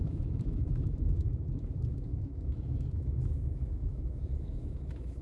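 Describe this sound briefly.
Car driving through town traffic, heard from inside the cabin: a steady low rumble of engine and tyre noise.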